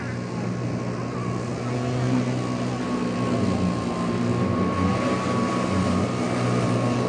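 Small homemade hovercraft's motor and fan running, a steady drone with a thin high whine that grows gradually louder as the craft comes closer.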